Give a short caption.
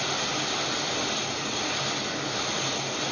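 Quick 861DA hot air rework station blowing a steady hiss of hot air from its nozzle, with a faint hum under it, while it melts the solder holding a flexi flat cable connector.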